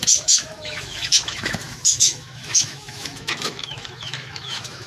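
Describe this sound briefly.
A flock of budgerigars in an aviary.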